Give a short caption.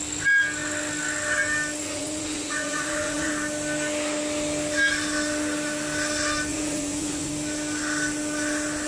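CNC router spindle running with a steady whine while the bit carves a pattern into an MDF panel. The higher cutting noise swells and fades as the tool moves along the pattern, with a few short louder spikes.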